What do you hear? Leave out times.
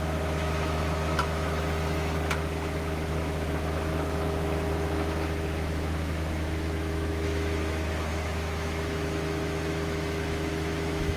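A compact tractor's engine running steadily at PTO speed, driving a Woodland Mills WC46 wood chipper with nothing being fed in, a steady low drone with a few light clicks.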